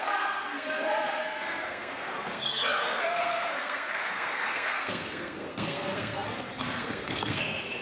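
Live basketball game sound in a gym: the ball bouncing on the hardwood floor, short high sneaker squeaks, and players and spectators calling out, all echoing in the hall.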